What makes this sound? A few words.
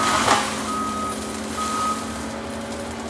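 skid steer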